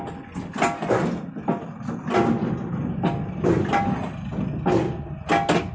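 Steel leaf-spring leaf knocking against the ram and rollers of a leaf-spring setting press as it is pressed and shifted along to restore its arch: a string of irregular metallic clanks, about one or two a second, several with a brief ring.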